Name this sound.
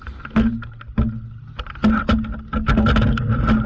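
underwater bubbles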